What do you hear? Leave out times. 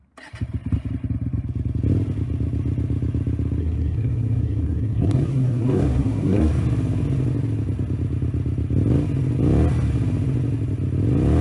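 Hyosung GT125R's 125 cc V-twin with an aftermarket exhaust, idling and revved: short throttle blips.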